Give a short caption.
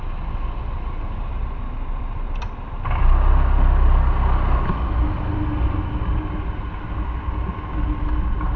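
Motorcycle running on the road, engine and rushing air together.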